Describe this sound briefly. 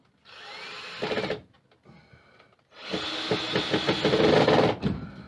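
Cordless drill/driver driving 1.5-inch Phillips drywall screws into a wooden mounting board, in two runs.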